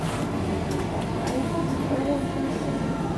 weißwasser, bautzener str, night filling station
night time at a local 24 hour open filling station. the sound of the d´gas automat, steps and inside the station. In the background the local youth hanging around.
soundmap d - social ambiences and topographic field recordings